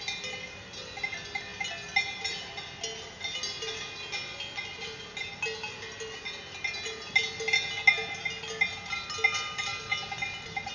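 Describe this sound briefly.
Swiss cowbells worn by a herd of grazing cows, several bells of different pitches clanging irregularly and overlapping without pause.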